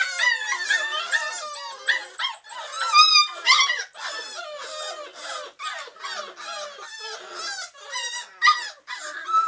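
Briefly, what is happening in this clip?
A litter of beagle puppies whining and yelping together: many high-pitched cries overlapping without a break.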